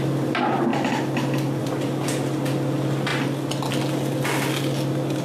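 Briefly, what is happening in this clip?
Jewellery being handled: bead bracelets and rings clicking and scraping in a series of short, uneven clacks and rustles.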